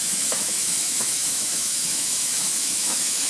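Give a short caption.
GWR Hall-class 4-6-0 steam locomotive working along the line.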